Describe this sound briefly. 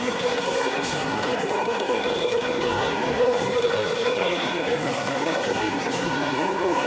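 Freight train of enclosed autorack cars rolling past on steel wheels.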